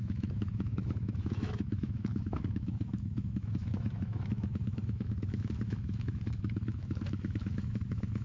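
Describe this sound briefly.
Pit bike's single-cylinder four-stroke engine running steadily at low revs on a rocky downhill descent.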